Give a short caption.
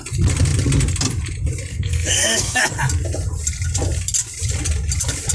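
Inside a moving Chevrolet Tavera on a broken road: a steady low rumble from engine and tyres, with frequent irregular knocks and rattles as the car jolts over the rough surface.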